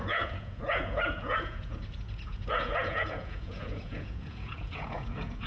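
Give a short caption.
Dogs barking in play.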